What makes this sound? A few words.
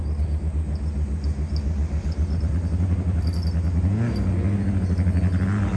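boat engine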